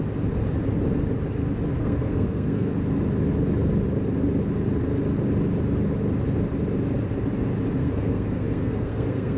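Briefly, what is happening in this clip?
Boat engine running steadily at an even pitch, with no change in speed.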